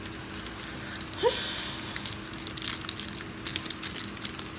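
Plastic wrapper of a Snickers bar crinkling and crackling as it is handled and opened, a quick run of crackles in the second half. A short rising squeak about one and a half seconds in.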